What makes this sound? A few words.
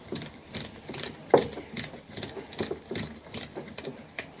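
shock adjuster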